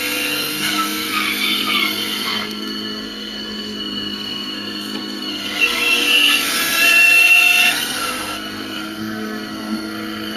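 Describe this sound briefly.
Radio-controlled scale model Hitachi 870 excavator working, its motors giving a steady high whine while the bucket scrapes through soil.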